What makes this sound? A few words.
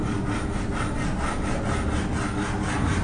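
chalk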